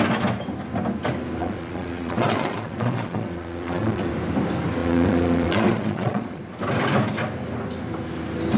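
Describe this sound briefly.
Tracked hydraulic excavator working: its diesel engine runs steadily while the steel bucket repeatedly scrapes and knocks against broken concrete and soil, with chunks of rubble clattering.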